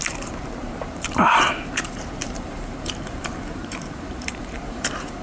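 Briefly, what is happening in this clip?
Close-up eating sounds of a man chewing fried rice eaten by hand: many small wet mouth clicks and smacks.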